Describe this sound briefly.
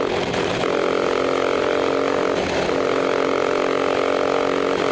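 Racing kart engine at speed, heard from onboard.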